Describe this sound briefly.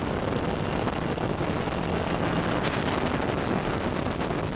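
Ginetta race car at speed heard from inside the cockpit: the engine running hard under loud wind rush.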